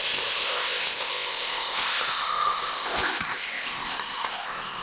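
Zip-line trolley rolling down a steel cable: a steady rush of wind and cable noise, with a pulley whine that falls slowly in pitch as the trolley slows.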